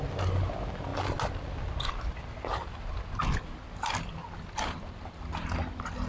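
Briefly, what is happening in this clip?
Footsteps crunching irregularly on wet stones and leaf litter along a shallow, rocky stream bed, with a low rumble of wind on the microphone underneath.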